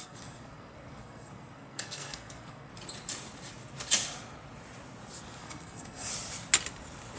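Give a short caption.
Plastic model-kit sprues being handled and set down on a cutting mat: light rustling.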